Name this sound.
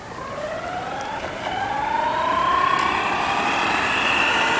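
RC car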